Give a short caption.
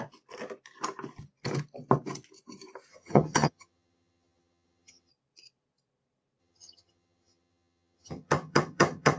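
A rusty old padlock being taken apart by hand: metal scraping and clicking as a screwdriver pries at it and loose rusted lever plates are handled.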